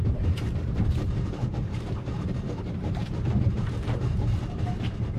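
A boat's engine running at idle, a steady low rumble, with scattered light knocks as a fish is landed at the side of the boat.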